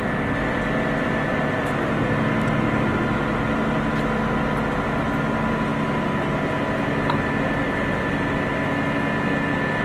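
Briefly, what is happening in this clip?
Lodge & Shipley 26-inch by 144-inch engine lathe running under power: a steady machine hum carrying several steady whining tones from its drive.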